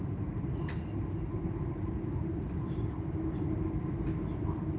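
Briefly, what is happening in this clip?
Class 385 electric train's traction motors whining steadily at an even pitch, heard inside the passenger saloon over a low rumble of the wheels on the rails. A few light clicks come through now and then.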